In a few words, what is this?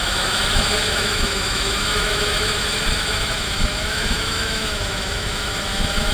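drone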